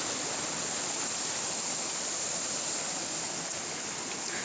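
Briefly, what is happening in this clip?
Steady rush of flowing water.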